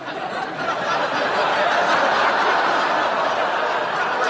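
Studio audience laughing: a steady crowd laugh that swells about a second in.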